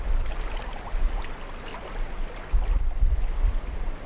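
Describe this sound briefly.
River current flowing steadily, an even rushing of water, with wind rumbling unevenly on the microphone.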